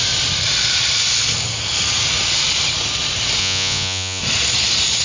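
Thick tomahawk steak sizzling as it sears on the hot grate of a charcoal kettle grill directly over the coals, a steady hiss.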